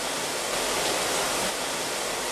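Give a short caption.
Apples knocking and tumbling on a cider mill's conveyor, with a steady machine hum.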